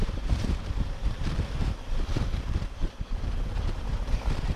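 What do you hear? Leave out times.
Wind buffeting the microphone of a Honda Africa Twin motorcycle ridden slowly, at about 15 mph, with the engine running underneath the gusts.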